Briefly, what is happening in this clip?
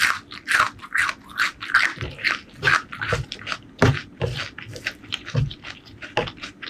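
Close-miked chewing of crunchy food.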